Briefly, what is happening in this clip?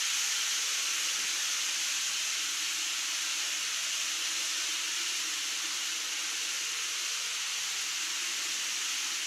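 TOMIX N-scale model trains running on the layout's track.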